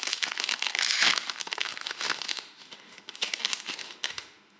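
Foil wrapper of a Pokémon card booster pack crinkling as it is handled and the cards are pulled out. Dense crackling thins to a few scattered crinkles about three seconds in.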